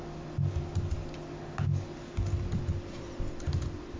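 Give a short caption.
Computer keyboard typing: irregular, scattered keystrokes as lines of code are edited.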